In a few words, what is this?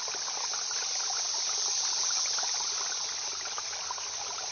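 stream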